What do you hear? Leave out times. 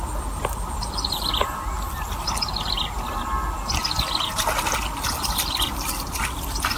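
A bird calling over and over outdoors.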